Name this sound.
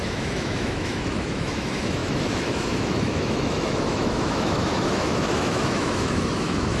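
ocean surf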